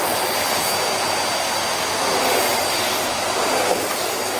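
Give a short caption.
Bagged cylinder vacuum cleaner running steadily, with a high motor whine over the rush of suction, as the floor head is pushed back and forth over carpet.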